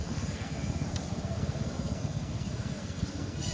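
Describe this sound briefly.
Steady low rumbling noise outdoors.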